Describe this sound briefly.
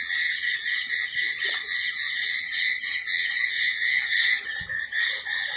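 Night chorus of insects and frogs.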